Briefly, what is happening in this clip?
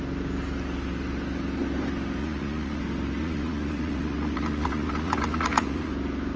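Steady low mechanical hum, with a few short, sharp clicks now and then.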